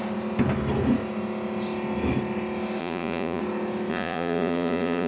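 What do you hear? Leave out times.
A metal cooking pot set down on a gas stove's burner grate, with a few knocks, over a steady machine hum of several tones.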